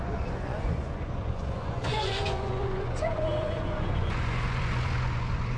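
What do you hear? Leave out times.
Busy street traffic with buses and trucks around, engines running with a steady low hum.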